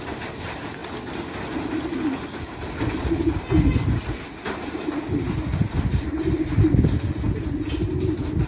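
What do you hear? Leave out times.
Domestic pigeons cooing, many low warbling coos repeating and overlapping throughout.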